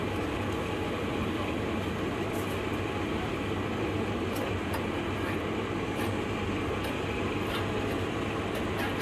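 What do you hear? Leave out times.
A steady low hum and rushing noise, machine-like and unchanging, with a few faint short ticks.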